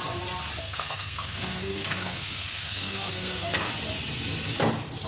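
Kitchen tap running into a sink, a steady hiss that stops about four and a half seconds in when the water is turned off.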